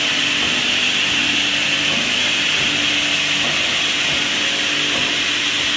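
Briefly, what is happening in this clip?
Weinig moulder running under test, a steady loud hiss and whine from its spinning heads and feed.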